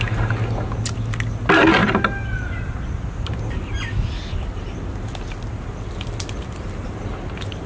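Outdoor ambience with a steady low hum and a few brief bird chirps, broken by one short, loud, harsh sound about two seconds in.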